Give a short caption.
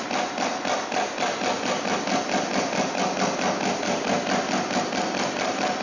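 Servo-driven robot paintball gun firing paintballs one at a time at a canvas, each shot laying down one dot of paint.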